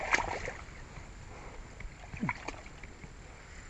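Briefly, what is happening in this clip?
Shallow muddy water sloshing and plopping faintly as a person wades and works in it.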